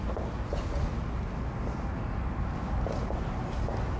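Steady low rumble of room noise, with a few brief, faint squeaks of dance shoes on a wooden floor as a couple steps through the dance.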